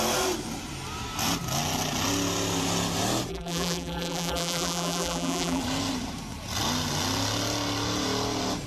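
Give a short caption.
Monster truck engines revving hard, the pitch climbing and dropping again and again as the trucks accelerate and back off.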